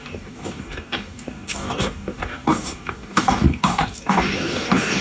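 Close-miked chewing of a mouthful of egg noodles: faint, irregular wet mouth clicks and smacks, louder in the second half.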